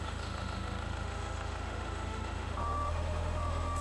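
Tractor engine running steadily at low revs, getting a little louder about three seconds in. Two short beeps sound near the end.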